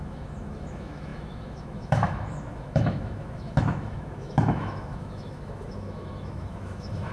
Strada Gorăslău, Sibiu, Romania - Spring cleaning
In the courtyard outside the buildings, a man is beating the dust out of a rug.